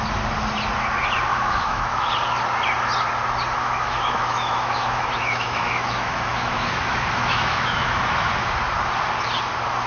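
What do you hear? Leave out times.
Small birds chirping in short, scattered calls, over a steady low hum.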